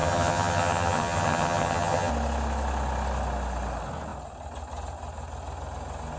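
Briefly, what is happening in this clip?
Ford backhoe loader's engine idling with a steady pulse.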